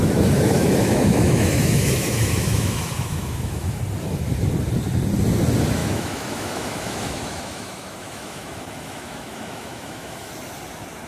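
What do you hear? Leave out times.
Rough sea surf breaking and washing in foam, with wind buffeting the microphone. The wash surges and eases several times.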